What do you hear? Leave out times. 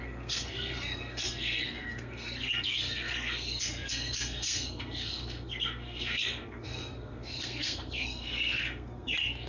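Goffin's cockatoo giving short chirps and squawks, with many sharp clicks and taps as it picks with its beak at the pull tabs of aluminium soda cans, over a low steady hum.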